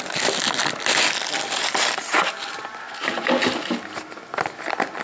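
Plastic shrink-wrap being torn and crumpled off a trading-card box, then the cardboard box handled and its lid pried open: irregular crinkling and rustling with scattered light clicks and knocks.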